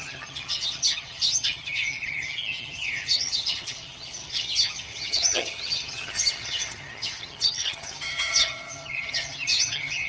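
Small birds chirping over and over, many short high calls overlapping. A short ringing tone with several pitches stacked together sounds just before the end.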